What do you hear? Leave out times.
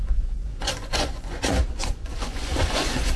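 Knife blade slitting the packing tape along a cardboard box's seam: quiet scraping and rubbing on the cardboard.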